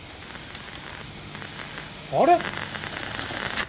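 A faulty flat-screen TV giving off a steady crackling hiss that cuts off with a sharp click near the end: the set has just broken down. A man says a short 'huh?' about halfway through.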